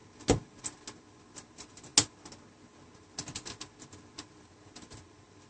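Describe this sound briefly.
A few faint clicks and light taps from a plastic pry blade working under the cracked front glass of a Samsung Galaxy Note II as the glass is lifted off the frame.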